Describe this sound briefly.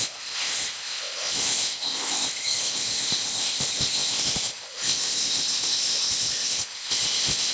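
Handheld angle grinder's abrasive disc grinding steel tubing: a steady, high hissing rasp of disc on metal.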